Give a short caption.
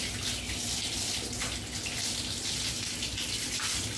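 Water from a garden hose running and splashing over a Labrador's wet coat and onto a tiled floor, in uneven splashes as the coat is rubbed and rinsed.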